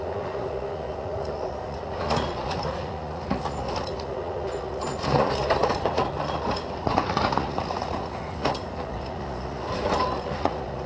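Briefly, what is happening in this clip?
Caterpillar 305.5E2 mini excavator's diesel engine running steadily under hydraulic load, its pitch wavering slightly, while the bucket digs at and pries out a tree stump. Repeated sharp cracks and crunches of roots and wood breaking are heard throughout.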